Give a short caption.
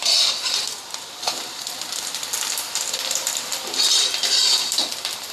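Oil sizzling under small leftover-rice patties shallow-frying on a griddle (tawa). A metal spatula scrapes and taps on the pan in several short bursts as the patties are lifted and turned.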